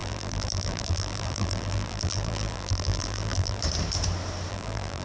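Computer keyboard typing a username and password: a quick run of faint key clicks lasting about three and a half seconds, then stopping.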